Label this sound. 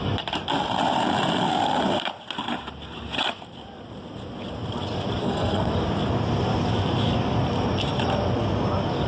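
skateboard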